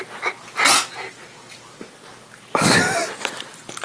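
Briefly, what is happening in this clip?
West Highland white terrier sniffing right at the microphone.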